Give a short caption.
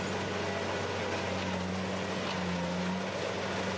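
Kubota rice combine harvester running while it cuts and threshes rice: the diesel engine's steady hum under a continuous wash of machinery noise.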